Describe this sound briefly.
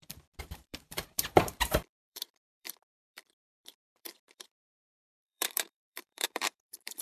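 Brown packing tape crackling and ticking as it is pulled off the roll and pressed around the joint of two tin cans, sealing it against leaks. It comes in two clusters of crackles with scattered single ticks between them.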